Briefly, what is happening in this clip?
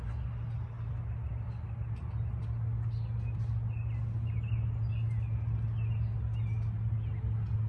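Small birds chirping off and on over a steady low rumble.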